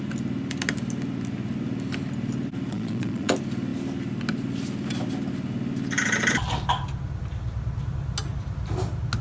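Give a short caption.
Small clicks and taps of a screwdriver working the screws out of a 2013 MacBook Air's aluminium bottom case.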